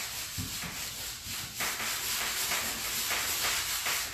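Cloth rag rubbed back and forth over the painted side of a nightstand, working in black furniture wax, in quick repeated strokes of about three a second with a short break just under two seconds in.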